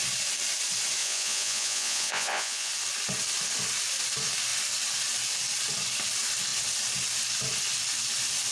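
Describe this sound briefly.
Pineapple chunks, bell pepper and garlic sizzling in hot oil in a non-stick wok, with a spatula stirring and scraping against the pan.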